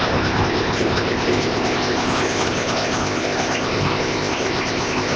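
Flash-flood water rushing and churning along a street: a steady, unbroken rushing noise.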